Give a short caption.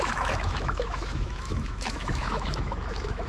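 Kayak paddle strokes.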